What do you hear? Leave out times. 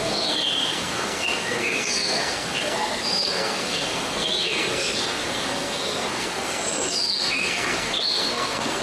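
Several birds chirping.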